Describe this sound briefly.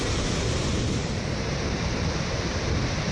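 Water pouring over a dam spillway and churning in the pool below.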